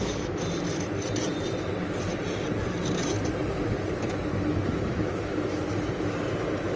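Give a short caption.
Thick freezer frost being scraped and rubbed by hand and with a spoon.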